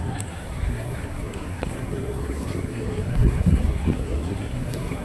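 Wind buffeting the microphone as an uneven low rumble, with a sharp click right at the start and another about two seconds in.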